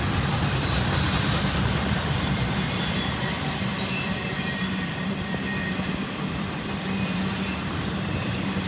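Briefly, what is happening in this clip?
Double-stack intermodal container cars of a Union Pacific freight train rolling past at a steady pace. It is a continuous low rumble and rattle of wheels on rail, with faint high-pitched wheel squeal over it.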